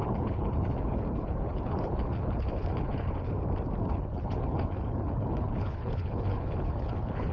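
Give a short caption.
Steady, heavy wind buffeting on the microphone of a camera riding on a moving bicycle, a constant low rumble with faint scattered ticks over it.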